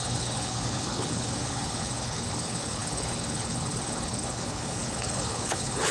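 Crickets chirping steadily in the background, a faint high pulsing trill. A short click and a brief soft sound come near the end.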